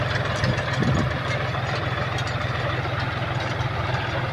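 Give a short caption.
Tractor diesel engine running steadily under load while pulling a seed drill, with a dry scraping hiss from the drill's tines working the soil.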